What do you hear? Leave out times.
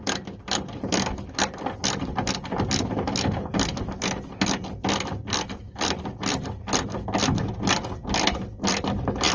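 Socket ratchet wrench clicking as it drives in a fan-guard bolt.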